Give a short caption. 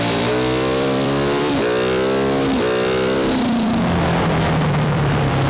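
Engine heard from an onboard camera while lapping a race circuit at speed, very loud with heavy wind roar.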